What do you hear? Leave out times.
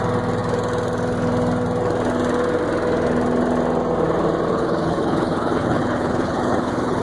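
Troy-Bilt CSV 060 chipper shredder's Briggs & Stratton 190cc engine running steadily.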